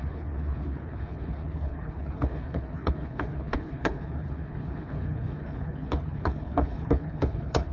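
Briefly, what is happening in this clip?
Meat cleaver chopping crispy pork on a thick wooden chopping block.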